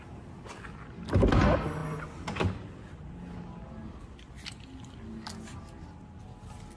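Ferrari 360 Spider's driver door unlatching and swinging open, with one loud clunk about a second in and a smaller knock about a second later. Faint clicks and handling noises follow.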